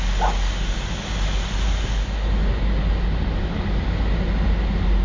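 Ford Mustang's engine running at low speed with tyre and wind noise, heard from the driver's seat: a steady low rumble.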